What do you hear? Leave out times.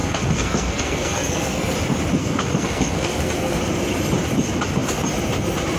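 Steam-hauled train running along the line, heard from on board: a steady rumble of the coaches, with wheels clicking over rail joints now and then.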